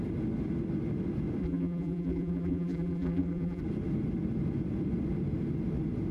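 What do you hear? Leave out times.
Steady cabin noise of a Boeing 737-800 taxiing, from its CFM56-7B engines at taxi power: a low rumble with faint steady whining tones above it.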